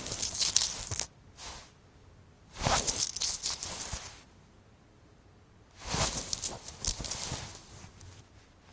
Picking loose change in pocket
Recorded with the Uni mics on a Tascam DR-100mkiii.
Taking some cash and/or loose change from denim pants pockets. Coins and notes.
cash, coins, money, picking